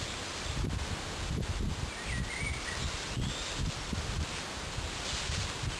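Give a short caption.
Leafy branches rustling as they are handled and laid onto a shelter frame, in several bursts, with low thumps throughout and a few short bird chirps.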